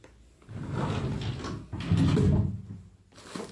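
Rummaging and handling sounds: rustling and sliding, then a louder knock about two seconds in, as things are moved and set down during sorting of manicure pliers.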